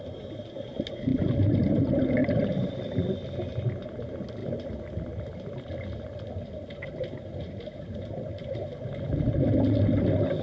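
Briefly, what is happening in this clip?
Underwater.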